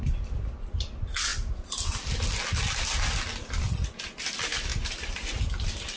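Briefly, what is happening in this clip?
Lay's potato chips being crunched and their foil chip packets crinkled: a scatter of short, crisp clicks.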